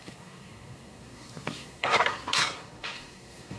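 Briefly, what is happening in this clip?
A metal spoon scraping and tapping on avocado and a plastic cutting board as the flesh is scooped from the peel, over a steady low hum.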